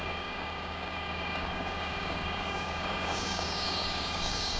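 Steady machine hum with several held whining tones, as of a Mars rover's motors running; a hiss rises over it about three seconds in.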